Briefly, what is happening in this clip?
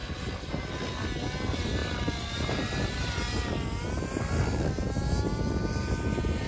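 Gaui NX7 nitro RC helicopter flying 3D manoeuvres, its glow engine and rotor blades making a continuous whine.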